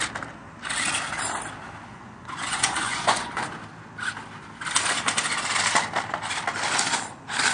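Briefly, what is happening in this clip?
Monster Jam Megalodon Storm RC monster truck driven in bursts of throttle, its electric motor and gears whirring and its foam tyres scraping over grass and concrete.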